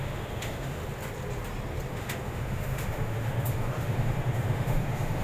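Interior of a moving MAN NL323F Euro VI single-deck city bus: the diesel engine's steady low drone, growing louder from about halfway through, with faint cabin rattles and clicks.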